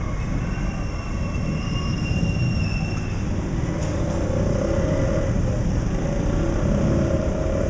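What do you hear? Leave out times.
Street traffic noise.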